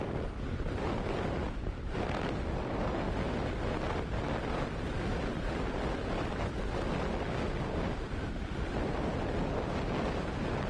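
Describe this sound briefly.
Wind rushing loudly over a helmet-mounted action camera's microphone during a fast mountain-bike descent, with the Santa Cruz Bronson's tyres on dirt and frequent knocks and rattles as the bike hits bumps in the trail.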